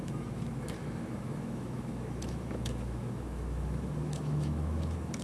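Low background rumble that swells toward the end, with a few faint, scattered clicks.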